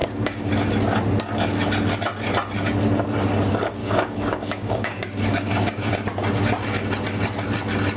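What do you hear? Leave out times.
Metal spoon stirring crab meat in a small stainless-steel saucepan, with rapid, irregular clinks and scrapes against the pan as the meat gently stews in brown butter. A steady low hum runs underneath.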